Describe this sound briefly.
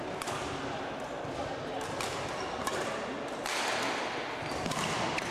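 Badminton rally in a sports hall: repeated sharp hits of rackets on the shuttlecock, irregularly spaced, echoing in the large hall over continuous background chatter of players and onlookers.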